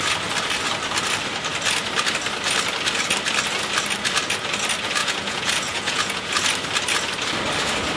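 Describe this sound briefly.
Computer-controlled tulip stem-cutting and bunching machine running: rapid mechanical clicking and clatter of its grippers and clamp conveyor over a steady machine hum, with a faint steady whine.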